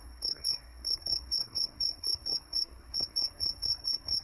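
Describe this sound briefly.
Cricket chirping.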